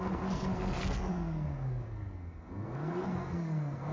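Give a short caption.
Engine revving over and over.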